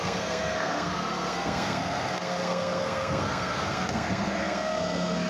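A machine running with a steady droning hum and a higher whine above it.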